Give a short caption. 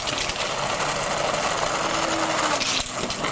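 Battery-powered booster of a Hot Wheels Criss Cross Crash track set running, with die-cast cars rattling around the plastic figure-eight track.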